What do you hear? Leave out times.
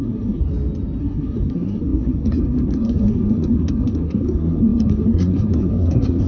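Inside the cabin of an Airbus A321neo during takeoff: the Pratt & Whitney PW1100G geared turbofans spool up to takeoff thrust.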